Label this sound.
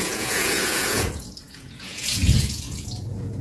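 water tap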